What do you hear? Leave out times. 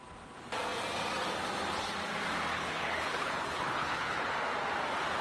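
Steady road and wind noise of a moving car.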